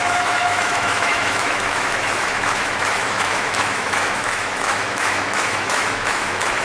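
Arena crowd of a few hundred spectators applauding with dense hand-clapping, and a held tone fading out about a second in.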